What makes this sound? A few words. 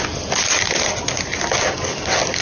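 cellophane bag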